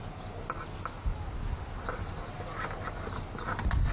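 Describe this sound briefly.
A metal spoon clinking against a stainless-steel bowl and food jar as food is scraped across, a few sharp clinks with a brief ring.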